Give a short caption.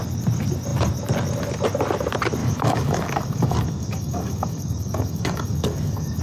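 Crickets chirping in a steady high pulsing trill.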